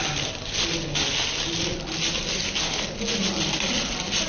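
Soft, scattered rustling and pattering as thin noodles are shaken out of a plastic colander into a metal bowl, with a plastic bag crinkling.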